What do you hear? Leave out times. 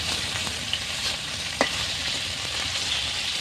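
Pieces of fish frying in oil in a steel kadai, a steady sizzle, with a metal spatula scraping and knocking against the pan a few times as the pieces are turned.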